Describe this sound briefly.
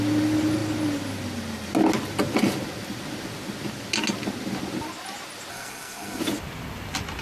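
Scattered sharp clicks and knocks of a screwdriver and the chainsaw's metal and plastic parts as an old Husqvarna chainsaw is worked on and tipped over on a table before being taken apart.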